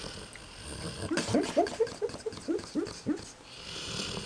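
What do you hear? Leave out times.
Sleeping dog dreaming.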